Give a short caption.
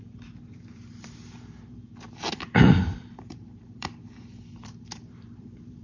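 Trading cards and card sleeves being handled on a table: a few soft clicks and scrapes.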